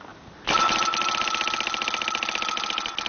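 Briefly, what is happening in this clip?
Aqua custom Dye PM7 paintball marker firing on semi-auto.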